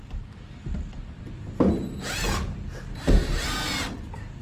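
Cordless drill driving screws into a wooden stud: two short runs of well under a second each, the motor's whine bending in pitch as it spins, with a click just before each run.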